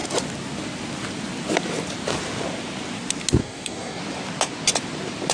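Knife and utensils tapping and knocking on a cutting board during food preparation: scattered sharp taps, coming faster near the end, over a steady faint hiss.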